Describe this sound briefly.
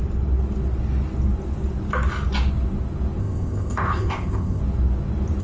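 Kitchen knife cutting soft canned pineapple rings into cubes on a plastic cutting board: a few scattered knocks of the blade against the board, some in quick pairs, over a steady low hum.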